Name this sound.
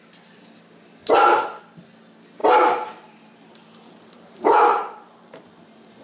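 dog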